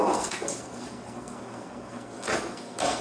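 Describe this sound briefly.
A man in a Bigfoot costume grunting and growling like a beast, four loud rough grunts in quick succession.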